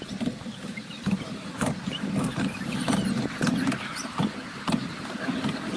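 Narrow-gauge railway carriage rolling slowly along the track: a steady low rumble with repeated knocks and clanks from the wheels and running gear, and a few brief high squeals.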